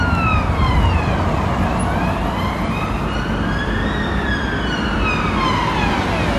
Sound effects > Vehicles
Cardiff - Ambulance Drive By
Just a quick iPhone recording of a passing ambulance in Cardiff city centre.